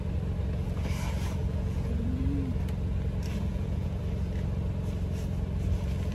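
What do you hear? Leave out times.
Steady low hum of a car engine idling, with a few light clicks and rattles from a folding baby stroller being unfolded and assembled.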